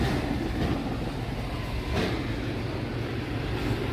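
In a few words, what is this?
combine harvester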